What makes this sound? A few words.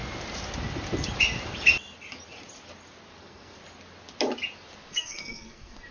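birds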